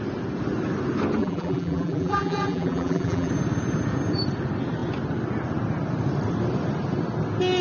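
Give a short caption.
Busy city street traffic: cars idling and moving slowly, with several short car horn toots spread through it and the voices of people nearby.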